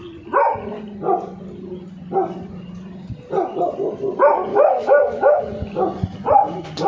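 Dogs barking: a few separate short barks in the first half, then a fast run of barks through the second half, over a steady low hum.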